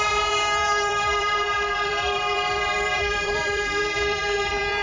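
Race starting horn blowing one long, steady blast that cuts off near the end, signalling the start of the marathon.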